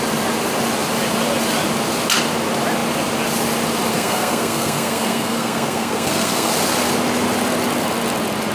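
House and car fire burning, a steady rushing noise with a low steady hum under it that stops near the end, and one sharp crack about two seconds in.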